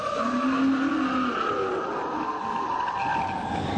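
Matterhorn Bobsleds car running fast along its tubular steel track: a steady rushing rumble with a few drawn-out whining tones over it.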